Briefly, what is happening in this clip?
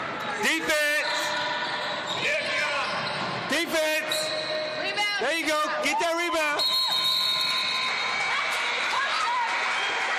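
Indoor basketball game sounds: a basketball bouncing on the hardwood court, sneakers squeaking in short high-pitched squeals, and players' and spectators' voices, all echoing in a large gym.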